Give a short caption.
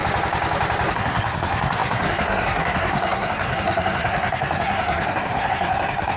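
Greaves 15 HP power tiller's single-cylinder diesel engine running steadily with a fast, even firing beat while its rotary tines work dry soil.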